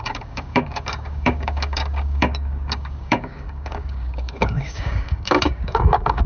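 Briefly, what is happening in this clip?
Scattered metal clicks and clinks from a socket wrench and loose metal parts as a car's wiper motor and linkage are worked back into place by hand.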